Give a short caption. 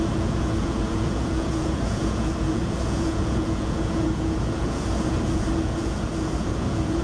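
Steady interior rumble and hum of a Metrolink passenger rail coach, with one constant droning tone over the noise.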